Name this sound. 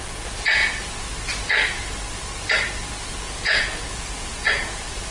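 clock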